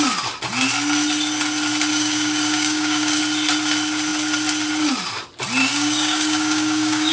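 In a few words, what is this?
spice grinder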